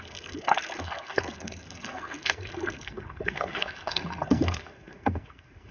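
Kayak paddle dipping into the water, with soft irregular splashes and trickling drips from the blade.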